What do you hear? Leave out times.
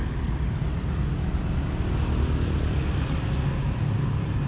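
Road traffic, mostly motorbikes, passing close by on a bridge.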